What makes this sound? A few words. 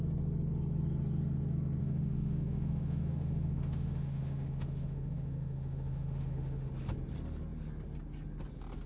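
helicopter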